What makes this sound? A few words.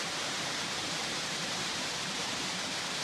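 waterfall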